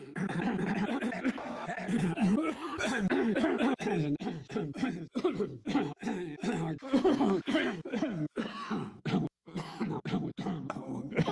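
A man coughing into his fist in repeated bouts, mixed with throat clearing, with abrupt cuts between the bouts.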